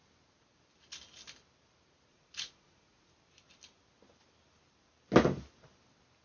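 Small hardware clicks and rattles as tweezers pick through a clear plastic screw organizer, then one louder knock about five seconds in as something is set down on the workbench.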